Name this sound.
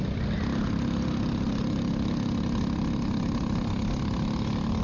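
kart engine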